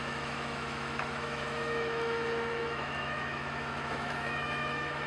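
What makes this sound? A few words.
siren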